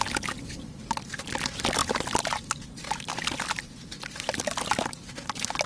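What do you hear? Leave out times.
Soaked red dirt crumbled by hand, lumps broken apart and crumbs dropping and splashing into a tub of muddy water, one stroke after another.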